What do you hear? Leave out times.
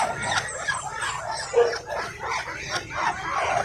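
Muscovy ducks making short low calls over a dense, continuous run of quick clicks.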